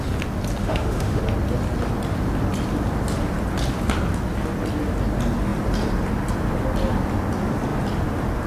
Tkalski prehod, Gosposka ulica, Maribor, Slovenia - corners for one minute
one minute for this corner: Tkalski prehod and Gosposka ulica